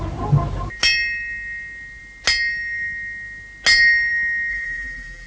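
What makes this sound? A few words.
bell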